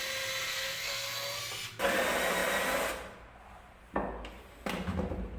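Bosch cordless drill boring into a wooden table leg: a steady motor whine with the bit cutting wood for about two and a half seconds. It then breaks off and comes back louder for a second run of about a second. Several short bursts of drilling follow.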